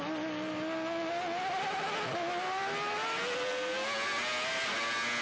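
Benetton Renault V10 Formula 1 engine heard onboard, accelerating hard with its pitch climbing steadily. About two and a half seconds in, a quick upshift drops the pitch, and it climbs again.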